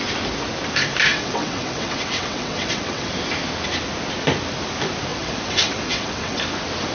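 Wooden chopsticks clicking against a thin plastic food tray: a handful of light, scattered ticks over near silence, the sharpest a little under a second in.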